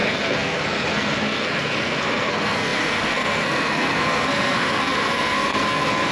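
Jeep Wrangler's engine idling steadily while it crawls slowly over boulders.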